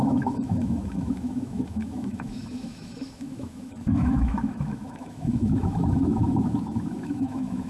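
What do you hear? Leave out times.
Scuba diver's exhaled breath bubbling out of a regulator underwater, in repeated long bubbling, rumbling bursts with quieter stretches between breaths.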